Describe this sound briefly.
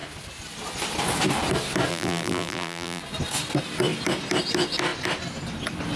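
Hammer tapping on a wooden block laid on a bed board.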